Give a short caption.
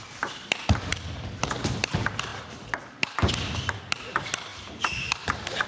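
Table tennis rally.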